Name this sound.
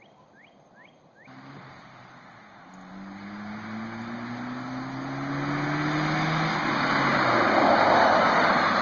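car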